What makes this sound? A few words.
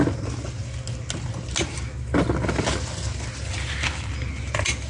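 pruning shears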